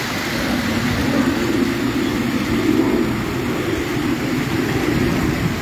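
Steady rush and churn of shallow stream water, with splashing from legs in waders wading through it.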